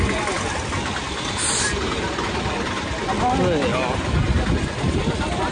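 Street ambience: indistinct voices of passers-by over a low, steady rumble, with a short hiss about one and a half seconds in.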